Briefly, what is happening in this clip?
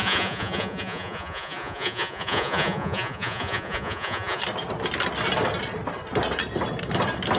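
Twin-shaft shredder's toothed steel rotors grinding and crushing metal parts.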